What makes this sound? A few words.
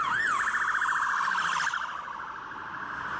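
police siren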